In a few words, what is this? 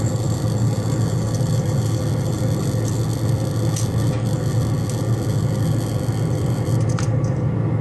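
pliers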